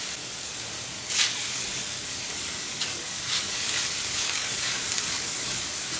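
Diced apples sizzling in a nonstick frying pan as a spatula stirs them: a steady sizzle with a few short scraping strokes of the spatula against the pan, the loudest about a second in, and a light knock near the end.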